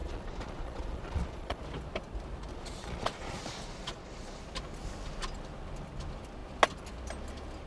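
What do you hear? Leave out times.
Inside a Suzuki Every kei van driving slowly: a steady low rumble of engine and tyres.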